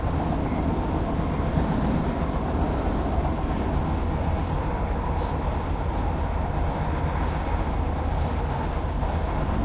interior train metro subway underground between two stations overground another train passes
above-ground, field-recording, interior, light-rail, metro, overground, subway, train, travel, travelling, underground